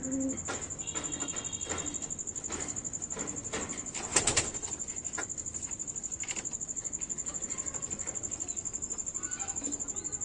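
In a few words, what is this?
pigeon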